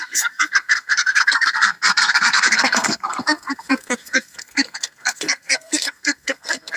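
Ducks feeding noisily at a tub of wet chopped vegetables: a quick, unbroken patter of short clicks from their bills in the wet food, over a run of short quacks that is densest between one and three seconds in.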